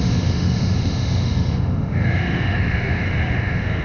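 A person's slow, deep breathing: one long breath lasting about two seconds, then a second, lower-pitched breath, over a low steady background hum.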